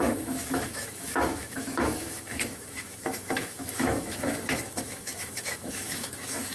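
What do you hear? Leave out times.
Wooden spatula stirring and scraping flour and fat around a nonstick skillet for gravy.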